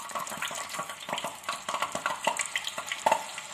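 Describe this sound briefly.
Jalebi batter deep-frying in hot oil in a pan.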